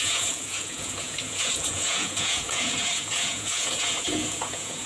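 Raw rice grains frying in hot oil in a pot: a steady sizzle, with the irregular scrape and rustle of a silicone spatula stirring the grains. The rice is being toasted golden in the oil before cooking.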